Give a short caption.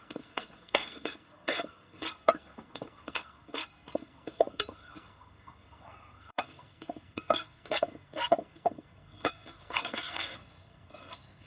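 Metal spoon stirring and scraping small seeds around a dry frying pan: a busy run of clinks and scrapes.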